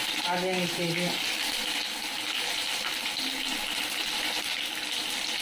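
Hot oil sizzling and crackling steadily in a small pan as green chillies fry.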